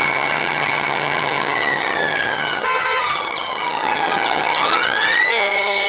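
1980s fire truck's LTS siren wailing: a high note held for about two seconds, then falling slowly for about three seconds and sweeping quickly back up to the high note. A short horn toot comes about halfway through and a longer horn blast near the end, over the engine noise of passing trucks.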